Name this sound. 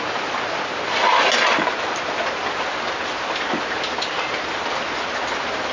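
background noise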